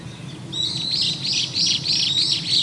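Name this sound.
kingfisher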